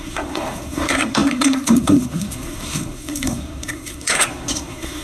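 Light metallic clicks and clinks from an independent four-jaw lathe chuck as its jaws are adjusted and the chuck turned by hand, over a faint steady hum.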